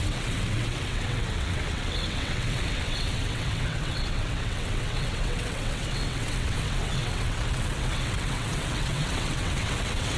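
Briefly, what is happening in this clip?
Steady rain falling on an umbrella and a wet city street, mixed with the hiss of car tyres on wet asphalt and a low traffic rumble.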